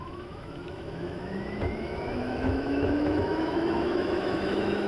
Sound effects > Vehicles
Tram00053854TramDeparting
Tram departing from a nearby stop. Recorded during the winter in an urban environment. Recorded at Tampere, Hervanta. The recording was done using the Rode VideoMic.
vehicle, field-recording, tramway, transportation, tram, winter, city